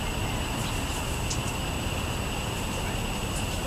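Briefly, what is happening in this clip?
Steady outdoor hiss and low rumble under a constant high hum.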